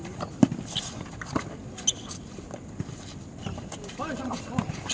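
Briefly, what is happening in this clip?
A basketball bouncing on an outdoor concrete court and players' shoes on the concrete, giving a scatter of sharp thuds.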